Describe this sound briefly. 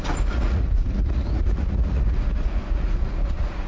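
Hitachi Zaxis 225 excavator working under load as its bucket digs into soil and rubble and lifts a full load, with knocks and scrapes from the bucket.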